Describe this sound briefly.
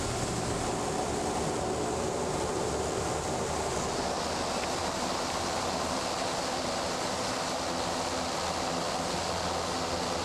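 Steady, loud drone of a small propeller airplane's engine and propeller, heard from inside the passenger cabin.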